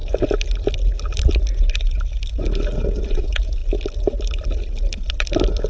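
Underwater bubbling and gurgling water, with many irregular small clicks over a steady low rumble.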